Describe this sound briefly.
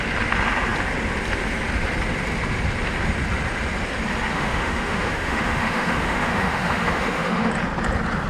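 Wind rushing over the microphone of a camera on a mountain bike, with the tyres rolling over a dirt singletrack.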